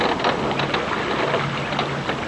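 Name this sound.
water lapping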